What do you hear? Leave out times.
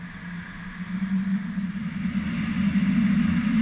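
Wind rushing over the microphone of a camera carried down a groomed ski slope at speed, with the sliding hiss of snow underfoot.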